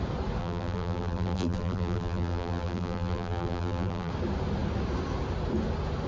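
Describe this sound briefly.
Electric passenger train heard from inside the carriage while running: a steady low rumble of wheels on rail, with a few short knocks and rattles.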